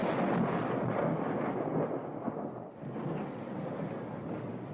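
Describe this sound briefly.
Thunder.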